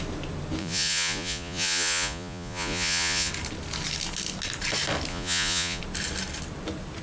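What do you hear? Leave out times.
Close-miked crunchy chewing of Indian namkeen mixture (fried lentils, peanuts and sev).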